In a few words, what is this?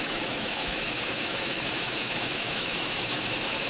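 water tap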